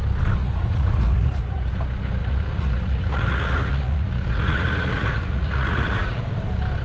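Land Rover Defender engine running at low revs as it creeps over a muddy dirt track, a steady low rumble. A high tone pulses on and off several times in the background from about two and a half seconds in.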